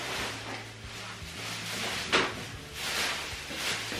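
Clear plastic trash bag rustling and crinkling as it is pulled out of a small bathroom wastebasket, with a sharp knock about two seconds in.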